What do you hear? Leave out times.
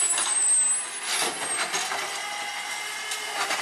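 A CNG Autocar ACX garbage truck running while its Dadee Scorpion automated arm grabs, lifts and dumps a wheeled cart, with repeated clanks and bangs of the cart and arm.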